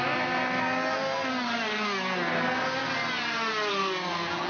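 Several two-stroke minimoto engines racing past at once, their high whines overlapping and sliding up and down in pitch as the bikes brake, accelerate and pass.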